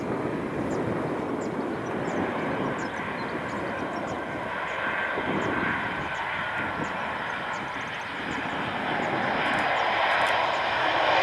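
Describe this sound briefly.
Boeing 737-800's CFM56-7B jet engines during a landing: steady jet noise as the airliner comes down onto the runway.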